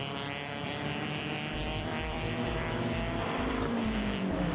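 Race car engines running hard as cars pass on a track, their pitch sliding down near the end. A steady low beat, about two a second, joins about two seconds in.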